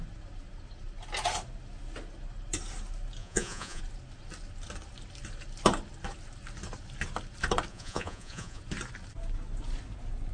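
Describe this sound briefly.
Metal spoon stirring minced chicken in a stainless steel bowl, clinking and scraping against the bowl at irregular moments.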